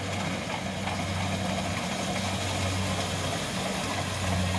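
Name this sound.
combine harvester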